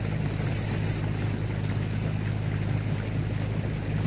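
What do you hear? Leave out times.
Outboard motor of a small open boat running steadily under way, with water rushing along the hull and wind buffeting the microphone.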